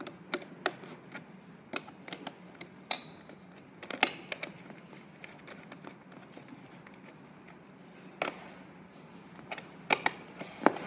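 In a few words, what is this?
wrench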